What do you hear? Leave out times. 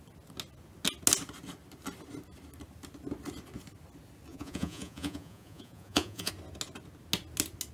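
Scattered clicks, taps and short scrapes of an LED backlight strip being prised off a TV's metal backplate.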